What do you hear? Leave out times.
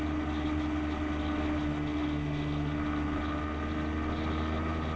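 Motorcycle engine running steadily at cruising speed, with wind rushing past.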